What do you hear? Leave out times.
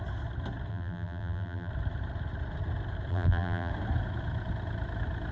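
Compact utility tractor's diesel engine running steadily at low speed as the tractor moves slowly.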